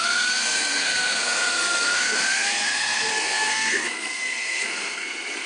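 Panasonic cordless stick vacuum's motor running: a high whine over rushing air. It spins up at the start, then rises a little in pitch about three and a half seconds in as its power increases.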